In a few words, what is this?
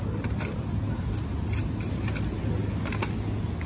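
aluminium foil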